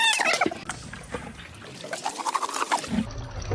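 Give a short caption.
Long wooden paddle stirring marinated chicken pieces in a large aluminium pot.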